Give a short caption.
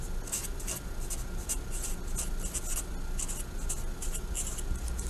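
Felt-tip marker writing on paper: a quick, irregular run of short strokes as letters are written.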